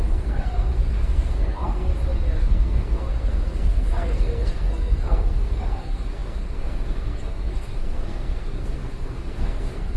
Washington DC, Farragut North Metro Station, Waiting
USA, Virginia, Washington DC, Metro, Train, Binaural
Washington, DC, USA, 16 November 2011